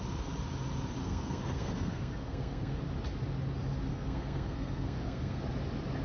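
Steady low rumble and hum of a train running, holding level throughout with no horn sounding.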